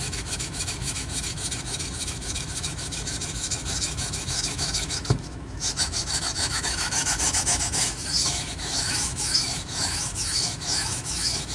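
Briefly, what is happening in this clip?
A 154CM steel knife blade is pushed and pulled in quick repeated strokes across a soaked 1000-grit Japanese water stone whose surface still feels glazed, making a steady rhythmic scraping.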